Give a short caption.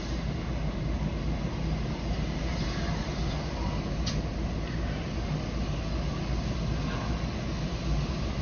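A1 Pacific steam locomotive Tornado moving slowly along the track, heard as a low steady rumble without clear exhaust beats.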